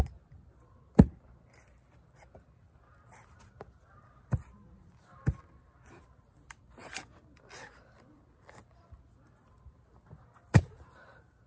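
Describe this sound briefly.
Axe splitting firewood.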